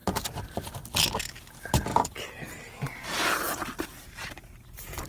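Handling noises of hands working among plastic car trim and seat-belt hardware: scattered clicks and knocks, two sharp ones about a second and a half and one and a half seconds in, and a rustling scrape near the middle.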